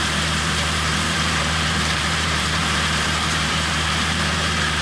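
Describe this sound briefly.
Diesel-engined disc-type wood chipper running steadily at constant speed while leafy branches are fed through it: a steady engine drone with a constant higher hum over it, with no change in load.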